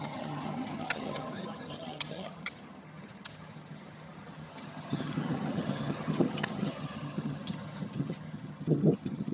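Outdoor roadside sound with indistinct voices and a few sharp clicks in the first seconds. From about halfway a low rumbling noise sets in, with a louder burst near the end.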